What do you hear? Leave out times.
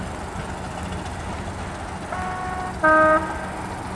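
Class 205 "Thumper" DEMU's English Electric four-cylinder diesel engine running with its pulsing low thump as the unit moves away.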